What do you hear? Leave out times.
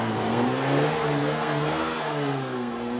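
Suzuki 115 cc scooter engine running just after starting, its revs rising and falling gently under light throttle.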